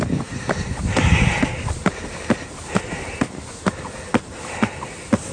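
Footsteps on concrete steps, a sharp even step about twice a second.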